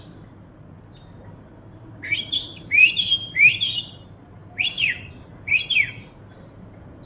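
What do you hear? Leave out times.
Rose-ringed parakeet calling.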